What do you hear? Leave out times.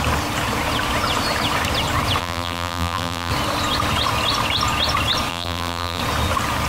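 Steady rushing water-like noise.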